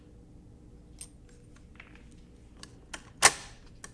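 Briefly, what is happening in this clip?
Chrome control lever being pushed onto its metal shaft on a 1968 Sony TC-560D reel-to-reel deck, giving sharp clicks.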